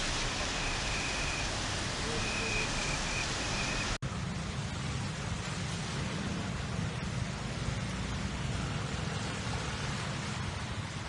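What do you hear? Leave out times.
Steady hiss of traffic and water on a flooded, rain-wet road, with a thin high tone sounding on and off.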